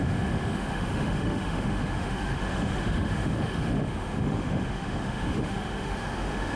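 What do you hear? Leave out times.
Southeastern Class 395 'Javelin' electric multiple units passing, a steady rumble with a high tone held throughout.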